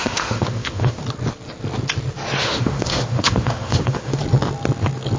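Close-miked eating sounds: chewing with many short, sharp wet mouth clicks and lip smacks, as a mouthful of rice and chicken curry is eaten.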